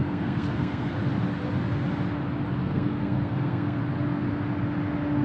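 Metro train running between stations, heard from inside the carriage: a steady rumble and rush of running noise with a held hum that stops near the end, and one light click about half a second in.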